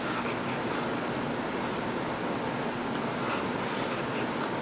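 Soft rustling and scratching of yarn drawn through stitches with a metal crochet hook, a few short scratches heard over faint room hum.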